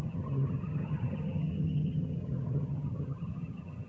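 A low rumble over a phone-quality line, swelling about two seconds in and fading away near the end.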